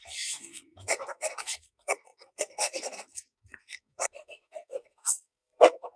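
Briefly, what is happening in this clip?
Fountain pen nib scratching across reporter's notebook paper in short, irregular strokes, with brief pauses, as cursive handwriting is written.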